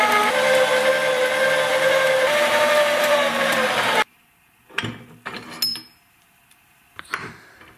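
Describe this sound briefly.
Electric meat grinder motor running with a steady whir.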